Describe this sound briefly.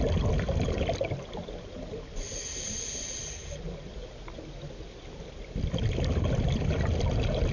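Scuba diver breathing through an open-circuit regulator underwater: four exhalations come out as low bursts of bubbles, each followed a little later by the shorter hiss of an inhalation through the regulator.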